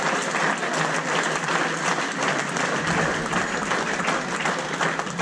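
Spectators applauding with sustained, dense clapping that dies away right at the end.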